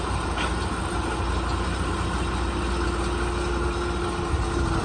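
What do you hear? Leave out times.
Engine on a canal ferry carrying a combine harvester, running steadily with a low drone.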